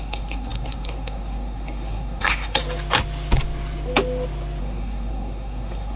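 Small clicks and taps from handling a Jakemy 8168 aluminium precision screwdriver, with a few sharper ticks in the middle, over a steady low hum.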